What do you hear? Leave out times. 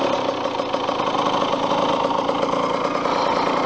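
Enduro motorcycle engine running at steady revs.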